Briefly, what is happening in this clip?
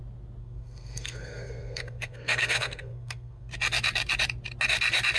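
M4 steel blade of a Spyderco PM2 Tanto scraped back and forth across a handheld diamond sharpening plate, in runs of rapid rasping strokes with short pauses between.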